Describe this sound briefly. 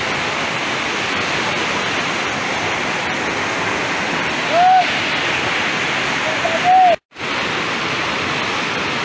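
Muddy floodwater of a swollen river rushing steadily.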